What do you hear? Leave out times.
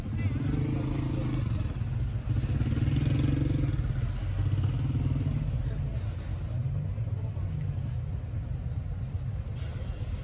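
City street traffic.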